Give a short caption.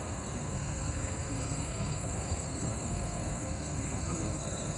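Steady hiss with a low rumble from a steam locomotive standing still at the head of its train. There are no exhaust beats.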